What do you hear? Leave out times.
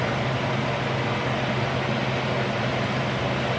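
Churros frying in hot oil in a stainless steel pan, a steady sizzle over a low hum.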